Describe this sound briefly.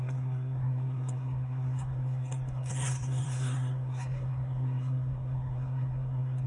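Mouth sounds of eating a soft-serve ice cream cone over a steady low hum in a car cabin.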